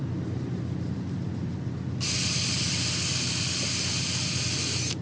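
A steady low machine hum, with a loud hiss of air or spray that starts about two seconds in and cuts off about three seconds later.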